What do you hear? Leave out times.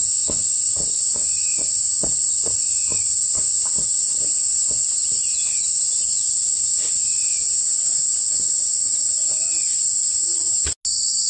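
Chickens clucking over a steady high drone of insects.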